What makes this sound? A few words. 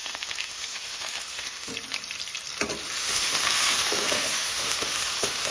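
frying food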